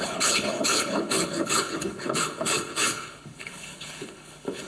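Spokeshave set fine, taking quick strokes across the end grain of a wooden cutting board's edge, about three scraping strokes a second. The strokes ease off about three and a half seconds in and start again near the end.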